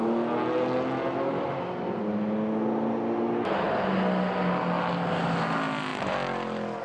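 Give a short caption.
Historic racing car engines running at full throttle as the cars pass trackside, their pitch rising and falling.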